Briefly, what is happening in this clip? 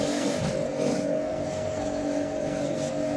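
Kärcher K5 Compact pressure washer running with a steady motor-and-pump hum, while water hisses from a rotary surface cleaner attachment scrubbing a wet driveway. The spray hiss swells and fades as the cleaner is swept back and forth.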